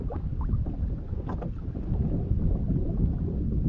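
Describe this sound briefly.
Water sloshing and splashing against a plastic kayak hull as a swimmer in a drysuit hauls himself across it, with a few light knocks on the hull and a low rumble of wind on the microphone.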